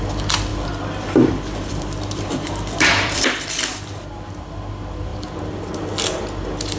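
Kitchen knife cutting a red onion, with a few scattered taps and knocks of the blade and onion pieces on a plastic cutting board. The sharpest come about one and three seconds in.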